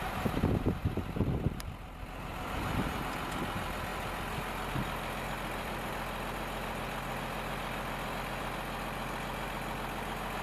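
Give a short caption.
Large farm tractor's diesel engine idling steadily.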